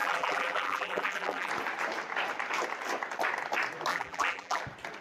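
An audience applauding, with individual hand claps standing out, thinning out near the end.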